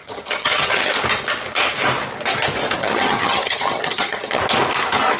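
Plastic action-figure packaging crackling and clicking, with a dense run of irregular small clicks and rustles as the figure's accessories are handled and worked loose from their plastic tray.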